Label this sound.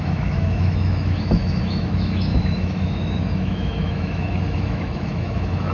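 boat engine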